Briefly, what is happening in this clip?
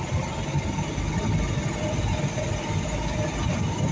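Suzuki Sidekick's engine running at low speed as the 4x4 crawls along a rough dirt track, a steady low rumble.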